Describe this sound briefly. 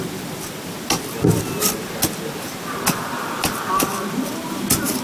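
Pet rabbit rummaging in wood-shaving bedding: faint, irregular clicks, scratches and rustles, with a few sharper knocks.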